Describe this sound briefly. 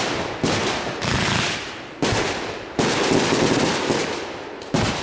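Aerial fireworks shells bursting in quick succession: sharp bangs one after another, each dying away.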